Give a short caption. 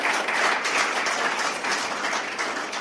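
Audience applauding, many hands clapping at once.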